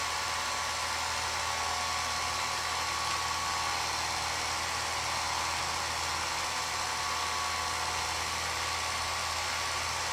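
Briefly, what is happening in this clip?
Home movie projector running: a steady motor hum and whir that stays unchanged.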